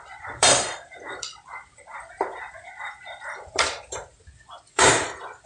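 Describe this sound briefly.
Cleaver chopping thin firewood sticks on a round wooden chopping block.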